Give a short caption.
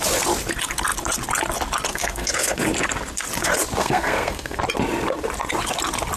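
Close-miked mouth eating sounds: biting off and chewing pieces of a long candy stick, a dense, irregular run of sharp, wet clicks and smacks.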